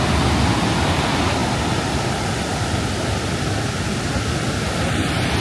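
Steady, even rush of ocean surf and wind, with no breaks or rhythm.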